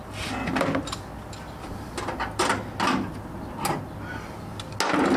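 Cleco sheet-metal fasteners being pulled out of a welded floor patch panel with cleco pliers: a series of short metal clicks and clinks, the loudest a little past five seconds in.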